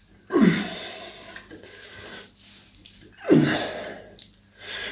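A man grunting and exhaling hard with the effort of barbell curl reps, twice, about three seconds apart, each grunt dropping in pitch, with a softer breath near the end.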